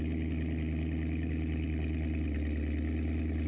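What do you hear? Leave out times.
Cold start of a C7 Corvette V8 through an AWE Touring Edition axle-back and X-pipe exhaust.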